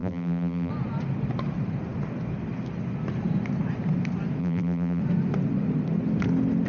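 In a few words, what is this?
pickleball paddle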